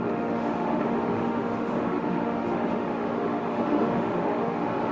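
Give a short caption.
JR East 205 series electric train heard from inside motor car MoHa 205-612, running at a steady speed between stations. A steady motor and gear whine sits over continuous wheel and track noise.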